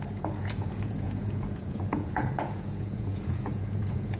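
Wooden spoon stirring thick, creamy risotto in a stainless steel pot: quiet wet stirring with scattered small clicks as the spoon knocks the pot, during the final creaming with butter and parmesan. A low steady hum runs underneath.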